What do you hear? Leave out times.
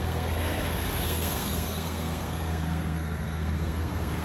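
Diesel multiple unit's engines running as the train pulls away under power and passes close by, growing louder.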